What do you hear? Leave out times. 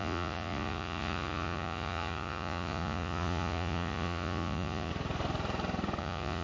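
Bell Boeing V-22 Osprey taxiing slowly with its proprotors tilted up in helicopter mode. Its two turboshaft engines and proprotors give a loud, steady drone made of fast, even pulses.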